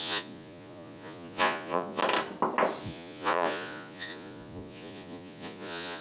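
A steel bar and small metal pieces being handled: a string of sharp metallic clinks, some ringing briefly, with light scraping between them.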